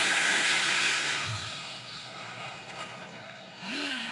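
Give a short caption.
Small two-stroke nitro engine (Thunder Tiger Pro-18BXS) of a 1/10 RC monster truck being driven, its high buzzing note rising and falling over and over as the throttle is opened and closed. It is loudest in several short spells as the truck passes close.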